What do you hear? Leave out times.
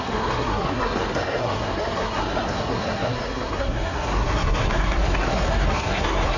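Heavy tow tractors' engines running as they haul the An-22 transport plane slowly along, with the rumble of its large tyres rolling over the pavement.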